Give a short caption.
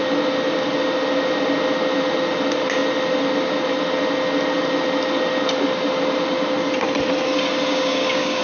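TIG welder running with a steady electrical hum while tack-welding a broken spot weld on a metal folding chair's tubing.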